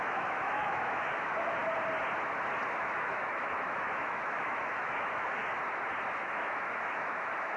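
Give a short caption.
Audience applause from a large crowd, a dense even clapping heard through a muffled old recording that cuts off the high end.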